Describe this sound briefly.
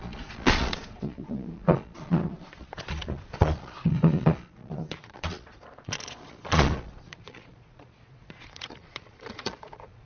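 Irregular knocks and thumps from someone moving through a small travel trailer, handling the bathroom door and stepping on the floor.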